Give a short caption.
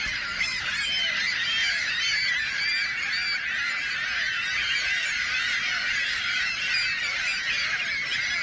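A large nesting colony of gulls calling all at once: a dense, cacophonous chorus of many overlapping squawks and cries.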